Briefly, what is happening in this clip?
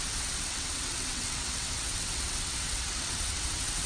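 Garden hose spraying a fine shower that hisses steadily as it falls on a mute swan and the gravel around it.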